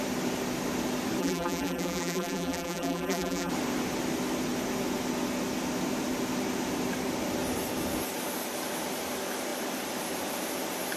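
Hyundai Kia SKT-250MS CNC turning center running under power: a steady mechanical hum with a constant low tone. About eight seconds in, the deepest part of the hum drops away.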